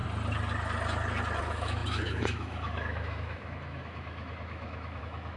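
A diesel engine running steadily at low revs, its note easing slightly about three seconds in. There is a single sharp click about two seconds in.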